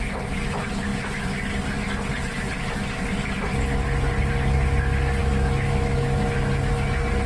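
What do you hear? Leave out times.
Busy restaurant kitchen at work: a steady machine hum and rushing water.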